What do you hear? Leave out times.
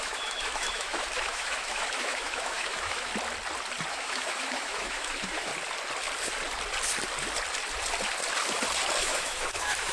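A small brook running: a steady rush of flowing water, with a few light clicks through it.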